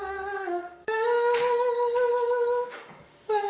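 A voice singing long held notes, three in a row. The first is slightly wavering. After about a second comes a higher, steady note lasting nearly two seconds. Near the end a shorter note wobbles.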